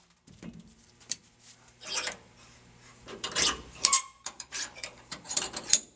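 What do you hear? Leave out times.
Metal-on-metal clicks and scrapes from a Uintah Precision UPR rifle bolt being worked with a punch: the rear roll pin driven out and the firing pin slid from the bolt. Several sharp clicks come among rasping scrapes.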